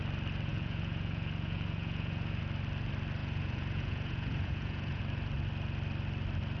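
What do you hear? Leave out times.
Small electric motor spinning a propeller clock's LED arm.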